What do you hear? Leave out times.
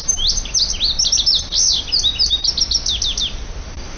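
Steady high-pitched drone of insects.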